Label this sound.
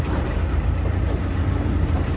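cattle hooves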